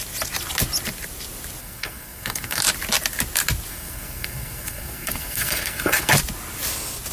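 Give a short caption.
Scattered light plastic clicks and taps of clear photopolymer stamps being picked from their acetate carrier sheet and set down on a stamping platform. The clicks come irregularly, some in quick clusters, with a few sharper ones standing out.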